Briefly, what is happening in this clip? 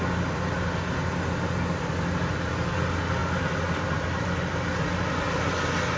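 Kubota DC105X combine harvester running steadily while cutting rice, a continuous engine drone with threshing noise.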